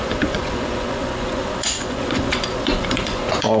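Light metallic clicks and taps as a preset T-handle torque driver is fitted to and turned on the steel clamp bolts of a rifle chassis. There is one sharper click a little under two seconds in, and a few smaller ones after it.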